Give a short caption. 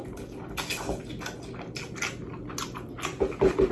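A man slurping and chewing a mouthful of very hot, spicy noodles, with many small wet mouth clicks.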